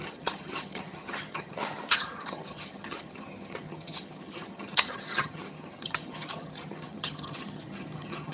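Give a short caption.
Close-miked eating: wet lip smacks, sucking and chewing as meat is sucked off tilapia bones by hand. Sharp smacking clicks come all through.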